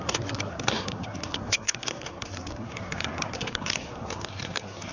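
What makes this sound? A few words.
plastic packaging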